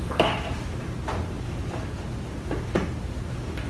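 A few faint plastic clicks and taps from a large plastic glue jug being handled and its cap screwed back on, the clearest click about half a second in.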